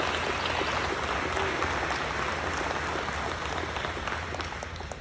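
Audience applauding, fading away toward the end.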